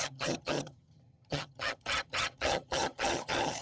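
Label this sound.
impact driver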